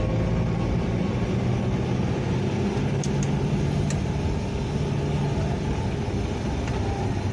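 Steady low engine and road hum of a vehicle driving slowly, heard from inside its cabin, with a few short sharp clicks around three to four seconds in and one more near the end.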